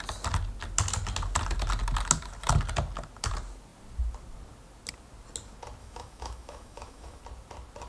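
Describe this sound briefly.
Computer keyboard being typed on in irregular bursts of keystrokes with short pauses between them.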